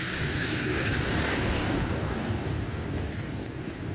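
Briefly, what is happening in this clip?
Fast-flowing floodwater of a swollen river rushing under a bridge.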